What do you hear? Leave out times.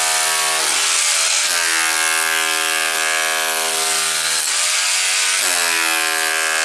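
Electric power chisel (demolition hammer) pounding its chisel bit into a stone floor, a continuous rapid hammering with a buzzing pitch. The pitch dips briefly and climbs back several times.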